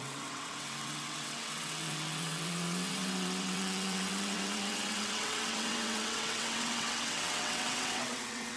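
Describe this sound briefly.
Built Honda DOHC VTEC four-cylinder in an Acura Integra running on a chassis dyno. It holds steady revs.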